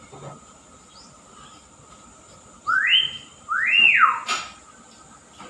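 Caged myna bird giving two loud whistles a little over two and a half seconds in, each sliding up and then back down, about a second apart.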